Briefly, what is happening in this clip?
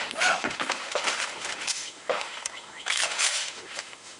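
FN SCAR 17S Heavy rifle in 7.62mm NATO fired semi-automatic: more than a dozen loud shots, each with a short ringing tail.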